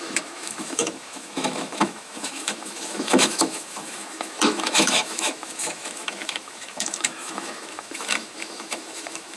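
Scattered light clicks and taps of a plastic self-contained switch, its cable and a screwdriver being handled while wiring, irregular and sparse, the sharpest about four seconds in, over a faint steady hum.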